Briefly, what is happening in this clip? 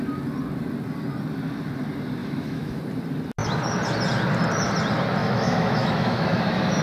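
Pilatus PC-12's single Pratt & Whitney PT6A turboprop running, heard from a distance as a steady engine and propeller noise.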